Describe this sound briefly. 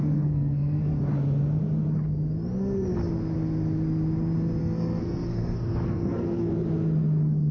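Supercharged three-cylinder Rotax engine of a Sea-Doo RXP-X 300 jet ski running under way, with water and wind rushing past.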